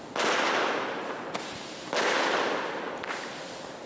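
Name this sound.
firework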